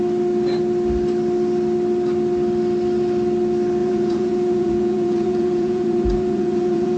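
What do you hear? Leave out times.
A steady hum of fixed pitch, several constant tones together.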